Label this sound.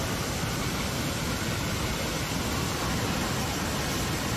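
river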